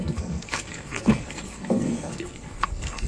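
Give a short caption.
Irregular knocks and clicks of handling on a fishing boat as a longline of baited hooks is paid out over the side, with wind on the microphone.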